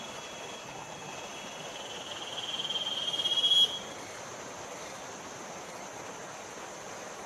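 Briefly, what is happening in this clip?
Rainforest insect chorus: a steady high-pitched hum of insects.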